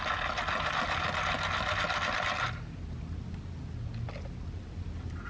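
Ice rattling in a lidded plastic iced-coffee cup as the cup is handled: a rapid, dense crackling rattle for about three seconds that stops abruptly, followed by faint sips from the cup.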